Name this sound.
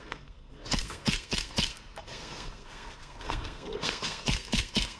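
airsoft gun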